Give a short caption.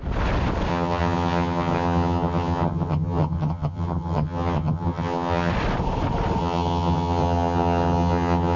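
Go-kart engine running at racing speed under heavy wind rumble on the onboard microphone. The engine note holds near one pitch, with a few brief dips.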